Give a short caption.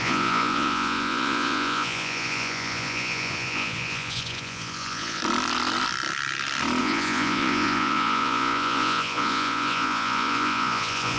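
Motocross dirt bike engine heard close up from on board, its pitch climbing and dropping again and again as the rider opens and closes the throttle and shifts gears, over a steady rush of noise.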